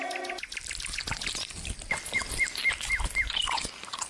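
Liquid poured from a clay jug into a tall glass, a steady trickling, splashing pour as the glass fills. A short tone sounds at the very start, and five short, evenly spaced chirps come in the middle.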